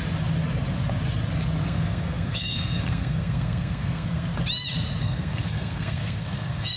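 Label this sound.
baby monkey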